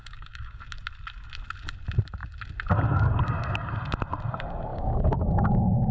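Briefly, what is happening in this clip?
Underwater sound picked up by a camera moving with a freediver: muffled rushing and gurgling water that swells and fades in several long surges, with scattered sharp clicks throughout.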